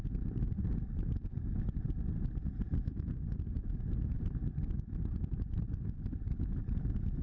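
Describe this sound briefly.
Motorcycle cruising at highway speed: a steady, loud low rush of wind and road noise with the engine's drone underneath, holding an even pace throughout.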